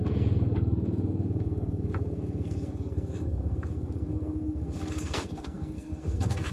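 A small engine running steadily with an even pulsing hum, easing off slightly in the last couple of seconds, with a few light clicks over it.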